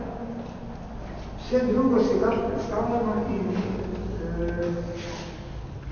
Špital chapel, Celje, Slovenia - tellings
Adolf Mlač telling his art ... chapel ambience